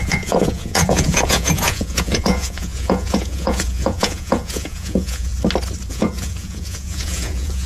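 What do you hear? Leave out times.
Irregular metallic clinks and taps of hand tools and bolts as the mounting bolts of a new AC compressor are fitted by hand.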